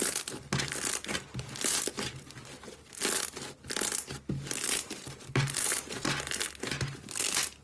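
Green slime being squeezed and kneaded by hand, crackling and popping with each press, almost two presses a second. Just before the end it gives way to a low, steady engine hum.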